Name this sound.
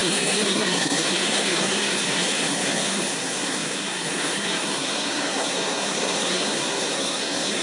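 surf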